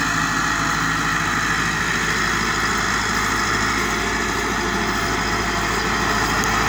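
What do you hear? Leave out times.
Massey Ferguson 385 tractor's four-cylinder diesel engine running steadily while pulling a laser land leveller, growing louder as the tractor comes closer.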